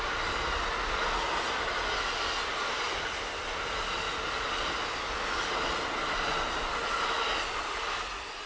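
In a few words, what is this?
passenger train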